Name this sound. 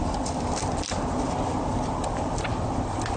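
cat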